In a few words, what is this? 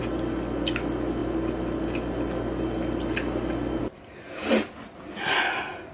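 air conditioner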